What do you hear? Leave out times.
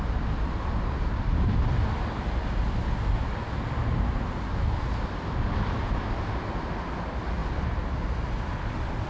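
Steady road traffic noise from cars on the road below, with low wind rumble on the microphone and a few brief low thumps.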